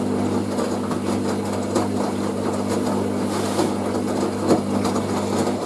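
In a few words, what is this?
washing machine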